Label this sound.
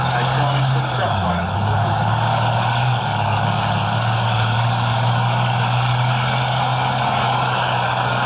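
tractor engine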